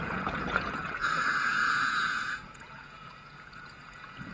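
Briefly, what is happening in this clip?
Scuba diver breathing through a regulator underwater: hissing inhalations through the demand valve alternate with gurgling rushes of exhaled bubbles, about five breaths in a slow, regular cycle.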